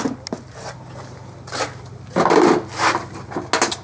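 Handling noise of a removed engine part: scattered clicks and knocks, with a louder rubbing scrape about two and a half seconds in, over a steady low hum.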